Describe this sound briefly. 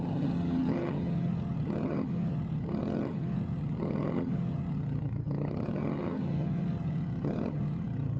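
Suzuki Smash 115 single-cylinder four-stroke engine running through a Spyker aftermarket exhaust. It idles steadily.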